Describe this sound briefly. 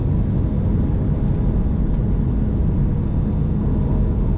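Airbus A319 cabin noise at a window seat over the wing: a steady rumble of jet engines and airflow on final approach, with a faint hum.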